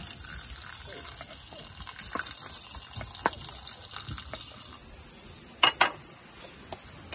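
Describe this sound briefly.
Insects chirring in a steady high, even tone.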